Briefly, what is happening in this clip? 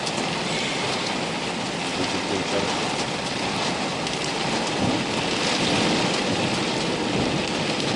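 Hail and rain drumming on a minibus's roof and windows, heard from inside the cabin as a dense patter of many small sharp hits.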